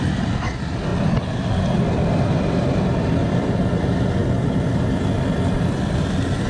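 Handheld gas torch burning with a loud, steady hiss, its flame playing over a Yamaha R6 cylinder head around the valve seats: heat applied to loosen the press-fitted seats for removal.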